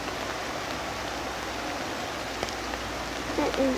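Steady hiss of light rain falling on the surrounding foliage, with a few faint ticks of drops.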